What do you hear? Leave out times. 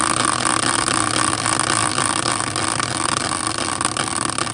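A caster wheel used as a spinning prize wheel whirs on its axle after a hand spin.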